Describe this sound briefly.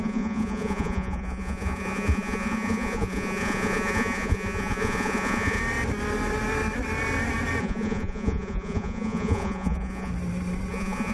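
Onboard sound of a racing kart's 125 cc TM two-stroke engine at full race pace. The engine note climbs steadily as the kart accelerates and drops sharply under braking for corners, several times over the lap.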